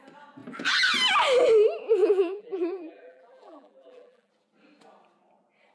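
A loud, high-pitched laugh starting about half a second in. It slides down in pitch and wavers for about two seconds, then trails off into quieter voice sounds.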